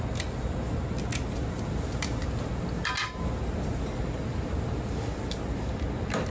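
Clinks and light knocks of metal platters and utensils as cooked king crab is handled. The loudest is a quick double clink with a short ring about two and a half seconds in, and another knock comes about six seconds in, over a steady low rumble.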